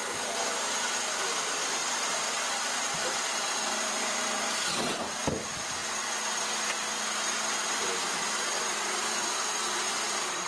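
Electric motors of a wheeled shooter prototype, geared 10:1, spinning its shooter wheels with a steady high whine. About halfway through the sound sags briefly and a sharp knock is heard as a Power Cube goes through the wheels; the motors cut off near the end.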